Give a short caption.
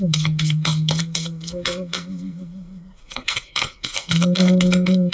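A person humming a few long, low held notes while shuffling a deck of tarot cards.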